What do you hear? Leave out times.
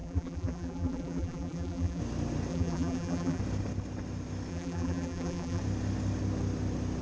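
Outboard motor of a shallow-running boat running steadily under way, a constant engine drone.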